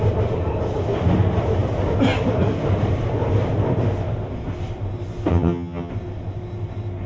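Sotetsu 20000 series electric train running, heard from inside the car: steady rolling noise with a low hum, slowly getting quieter. There is a sharp click about two seconds in and a couple of wheel knocks over rail joints about five seconds in.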